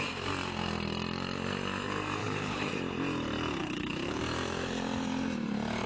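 Quad bike (ATV) engine running and revving as the quad pulls away over mud, its pitch sagging and climbing again a few times.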